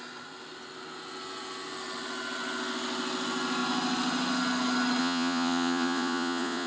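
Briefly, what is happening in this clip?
Radio-controlled scale model helicopter flying: a steady whine from its motor and main rotor.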